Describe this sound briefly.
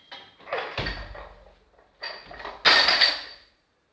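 Loaded barbell clanking and thudding against the floor, its plates rattling with a metallic ring. There are three groups of knocks.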